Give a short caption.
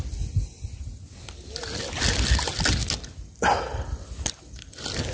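Jacket sleeve rubbing and brushing against the camera's microphone, an irregular rustling with scattered knocks and clicks from handling the fishing rod.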